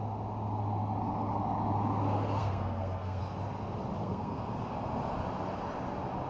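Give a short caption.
Motor vehicle noise.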